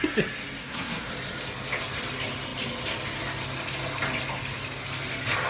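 Kitchen tap running steadily into a stainless-steel sink, the flow getting louder about five seconds in.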